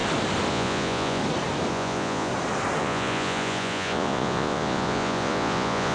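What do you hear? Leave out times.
Ocean surf breaking and washing up a sandy beach: a steady rush of wave noise.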